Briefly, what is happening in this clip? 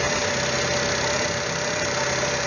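Volkswagen Polo 3 semi-injection (single-point injection) petrol engine idling steadily, freshly started.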